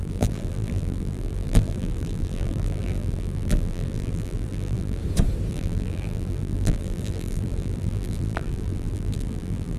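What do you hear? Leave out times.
A digging tool striking into the hard earth of a termite mound.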